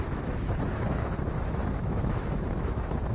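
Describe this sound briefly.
Go-kart's small gas engine pulling hard at full throttle on a top-speed run.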